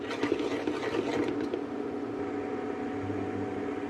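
Steel spoon scraping and stirring dry semolina in a stainless steel pan as it roasts, over a steady machine hum. The scraping is clearest in the first second or so.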